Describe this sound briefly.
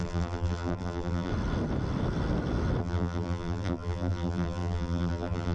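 Steady wind rumble on the microphone of a camera riding along on a moving bicycle, with a few faint ticks.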